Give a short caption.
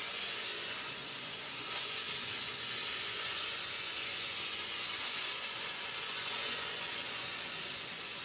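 Hypertherm 105 A plasma cutter torch cutting metal plate on a CNC table: the arc gives a loud, steady hiss.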